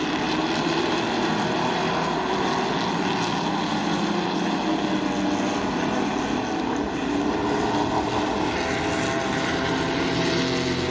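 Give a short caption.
Several vintage stock cars' V8 and inline-six engines running on the track at the same time, their pitch rising and falling as they drive laps.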